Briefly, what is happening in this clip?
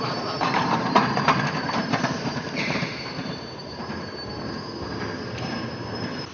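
Loaded hand pallet jack rolling across a concrete floor: its wheels rumble and rattle under a thin, high, steady squeal.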